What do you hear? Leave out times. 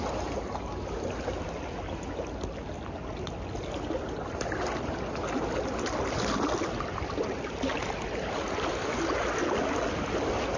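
Sea water lapping and splashing against a seawall.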